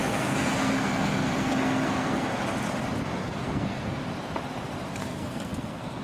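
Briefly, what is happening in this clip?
Road traffic on a highway.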